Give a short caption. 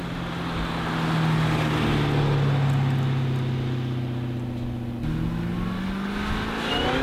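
Supercharged 6.2-litre V8 of a Cadillac CTS-V through a Corsa X-pipe and Corsa mufflers. It runs at a steady low note.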